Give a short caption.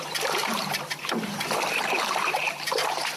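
A few short high chirps.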